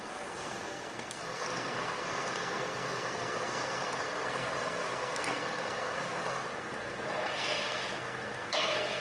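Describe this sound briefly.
Metal-cutting circular saw (cold saw) running and cutting through a steel bar clamped in its vice.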